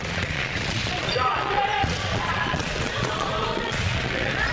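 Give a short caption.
Volleyballs being hit and bouncing on a gym floor in repeated drill contacts, with indistinct voices of players and coaches.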